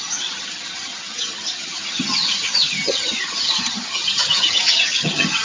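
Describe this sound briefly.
Birds chirping, with many short rising and falling calls overlapping throughout and a few soft knocks.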